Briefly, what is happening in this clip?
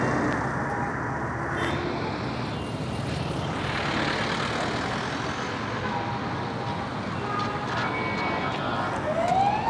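Busy city street traffic with many short vehicle horn toots, one after another.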